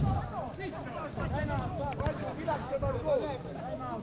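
Several distant voices talking and calling out over one another, with a short sharp knock about two seconds in.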